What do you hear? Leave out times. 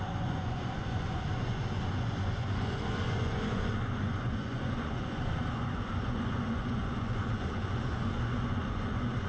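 Motorcycle engine running under way, its pitch rising several times as it accelerates through the gears, over a steady rush of wind and road noise.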